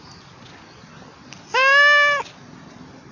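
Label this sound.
cat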